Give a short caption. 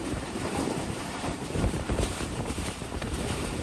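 A train running on the rails, heard from aboard the moving train.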